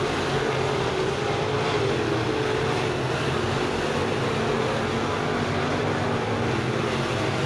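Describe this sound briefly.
A field of dirt-track crate late model race cars running laps, their V8 engines making a steady, dense drone whose pitch wavers up and down as the cars go around the oval.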